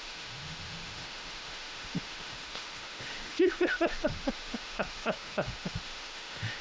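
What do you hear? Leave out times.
Steady rain falling.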